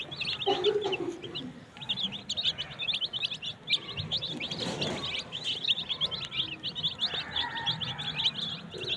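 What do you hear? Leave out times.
A flock of young chickens (chicks) peeping all at once: a dense, continuous chorus of short, high cheeps that each drop in pitch.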